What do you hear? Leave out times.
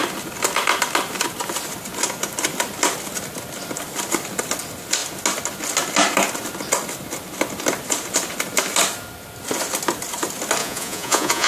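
A gerbil gnawing and tearing at a cardboard box: irregular crisp crackles and snaps, some in quick clusters, with short pauses.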